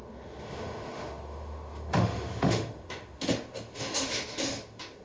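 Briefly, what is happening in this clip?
Things being handled and rummaged through.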